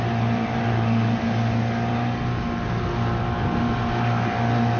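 Yamaha outboard motor running steadily at high revs, about 6000 rpm and holding there. The wash of the dinghy's wake is heard with it.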